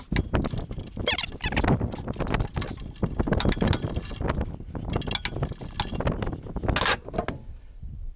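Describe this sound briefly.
Hand tools on metal: irregular clinks, knocks and scraping as a wrench and socket work the old oxygen sensor loose from the exhaust.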